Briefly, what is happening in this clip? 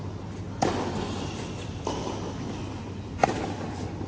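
A tennis rally on a hard indoor court.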